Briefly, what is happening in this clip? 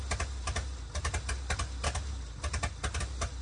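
The engine of a 1935 International C-30 truck running, with a strong low hum and a rapid, uneven clatter of clicks over it.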